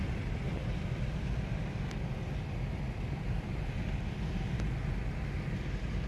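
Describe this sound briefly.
Ford Mustang GT's 5.0 Coyote V8, with its resonator and catalytic converters deleted, accelerating hard.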